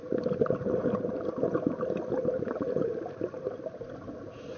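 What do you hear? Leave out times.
Scuba diver breathing through a regulator, heard underwater: a short hiss on each inhale.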